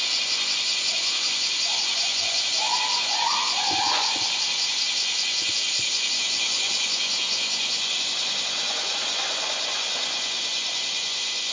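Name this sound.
cicadas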